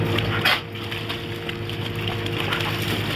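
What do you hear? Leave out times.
A dog splashing and wading in a plastic kiddie pool, water sloshing with louder splashes now and then. A steady hum runs underneath.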